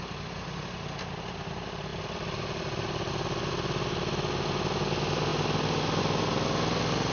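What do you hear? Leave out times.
Sport motorcycle engine pulling away slowly in traffic.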